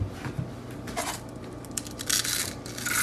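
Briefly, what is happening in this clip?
Dry rice grains poured through a silicone funnel into a ceramic salt shaker.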